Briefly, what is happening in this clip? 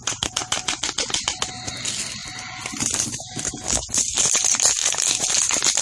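Teal heart glitter being handled and shaken out of its packet into a bowl of glitter mix: rapid light crinkling and ticking, quieter for a moment.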